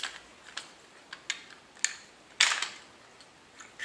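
Metal parts of an AR-15 rifle clicking and clacking as it is broken open, the rear takedown pin pushed out and the upper and lower receivers pivoted apart. A string of short sharp clicks, the loudest a brief clatter about two seconds in.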